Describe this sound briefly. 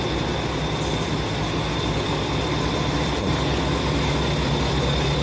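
JR West KiHa 120 diesel railcar pulling out and passing close by.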